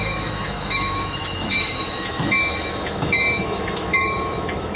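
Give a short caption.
Diesel locomotive passing close by.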